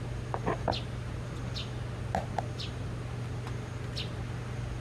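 White wagtail giving a few short, high chirps that fall in pitch, with several clicks and taps in between, the sharpest a little over two seconds in. A low steady hum underneath.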